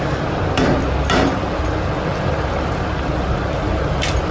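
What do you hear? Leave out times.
Raw eggs tapped and cracked against the rim of a pan of simmering masala.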